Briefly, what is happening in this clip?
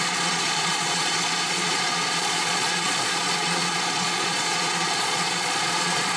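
Steam from GWR Manor-class 4-6-0 7820 Dinmore Manor standing in a station.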